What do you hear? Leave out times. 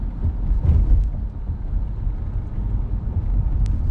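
Steady low road and engine rumble heard inside a moving car. Scattered sharp clicks and knocks come through it.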